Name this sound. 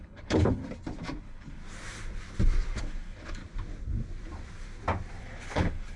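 ceiling panels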